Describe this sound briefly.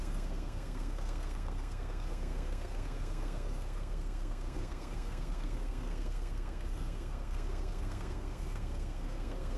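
Scania R520 timber truck's V8 diesel running at low revs, a steady low rumble, as the truck reverses slowly with its empty log trailer, with wind noise on the microphone.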